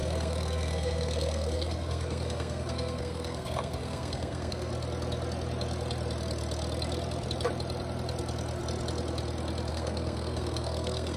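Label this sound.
tractor engine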